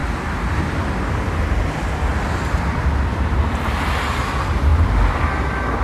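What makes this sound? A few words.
traffic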